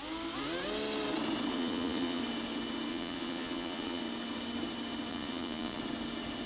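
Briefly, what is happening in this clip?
Bosch GSB 120-LI 12 V cordless drill driver boring into a wooden board with a 10 mm wood bit.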